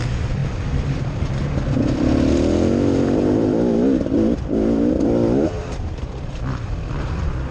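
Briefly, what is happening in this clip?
Enduro dirt bike engine heard from on board, revving up and dropping off over and over as the rider works the throttle along a rough trail.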